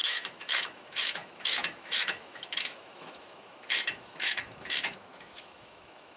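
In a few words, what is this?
ratchet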